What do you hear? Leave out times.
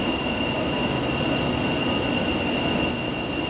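A diesel locomotive hauling coaches approaches, its engine running with a low pulsing hum and a steady high whistle over it, and the sound slowly gets louder.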